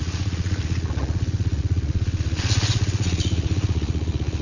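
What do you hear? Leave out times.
An engine running steadily with a low, fast-pulsing drone.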